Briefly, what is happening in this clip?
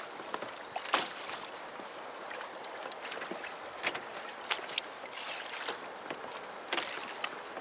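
Sea water lapping and splashing against a kayak's hull, with scattered short splashes as a hooked bonito thrashes at the surface alongside.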